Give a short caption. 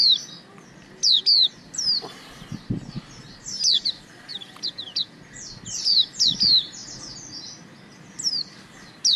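Hume's white-eye (pleci auriventer) singing in rapid bursts of high, thin, downward-sweeping chirps, with short pauses between the runs.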